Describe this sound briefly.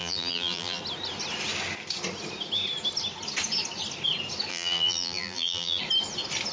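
Many small birds chirping at once, short overlapping calls throughout, with a few faint clicks now and then.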